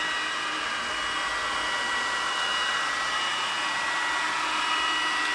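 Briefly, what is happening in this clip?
xTool D1 Pro laser engraver tracing its frame: a fan runs with a steady whirring hiss and a high, even whine, and the laser head travels across the bed.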